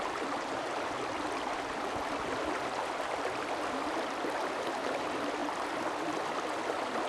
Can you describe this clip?
Soundscapes > Nature
Flowing river stream. Recorded on the Isle of Man, Glen Maye . Recorded with Rode NTG5, Tascam DR40.